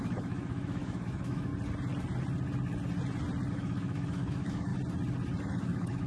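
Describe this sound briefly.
Outboard motor of an inflatable rescue boat running under way, with wind and water noise.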